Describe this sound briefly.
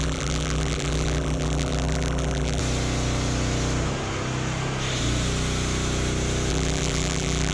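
A pressure washer runs with a steady hum while a foam cannon on its spray gun puts out a loud hiss of foam.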